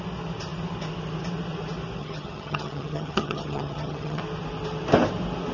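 Steady low hum, with a few light clicks and one louder knock near the end.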